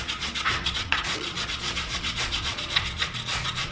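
A carrot being shredded by hand on a grater, in quick, even rasping strokes.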